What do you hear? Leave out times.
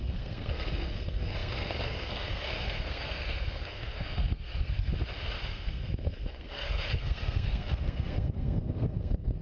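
Wind buffeting the microphone of a pole-mounted action camera while skiing downhill, with skis sliding over the snow. The rushing noise gusts up and down.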